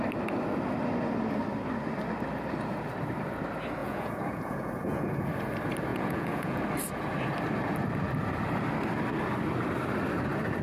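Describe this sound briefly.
Indistinct voices over steady outdoor background noise, with a few faint clicks.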